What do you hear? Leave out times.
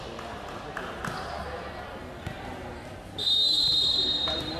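Indoor volleyball match sounds.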